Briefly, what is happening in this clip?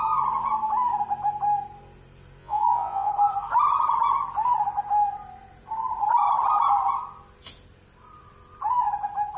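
Zebra dove (perkutut) cooing in a long series of phrases.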